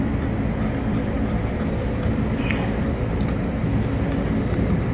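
Steady machinery hum and rush of a running rooftop HVAC unit, with faint steady tones in it.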